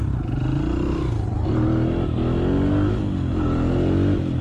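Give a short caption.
Small pit bike engine accelerating, heard from the rider's helmet; its note rises several times, dropping back in between, as it shifts up through the gears.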